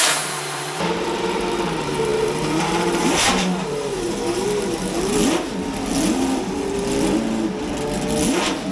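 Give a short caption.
Ferrari Challenge race car engines.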